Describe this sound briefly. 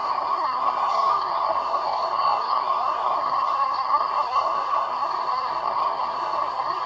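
EMD SD40 diesel locomotive, with its 16-cylinder two-stroke engine, running as it rolls slowly past, heard on an old film soundtrack as a steady, muffled noise without a clear engine beat.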